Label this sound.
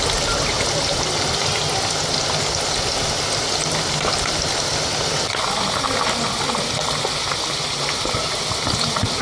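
animal call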